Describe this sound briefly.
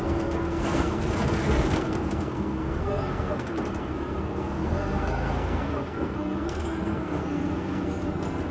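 Cummins LT10 diesel engine of a Leyland Olympian double-decker bus, heard from on board.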